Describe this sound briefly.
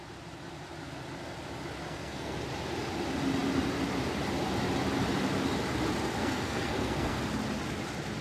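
Diesel-electric MLW locomotive at the head of a freight train, approaching with its engine running and growing steadily louder.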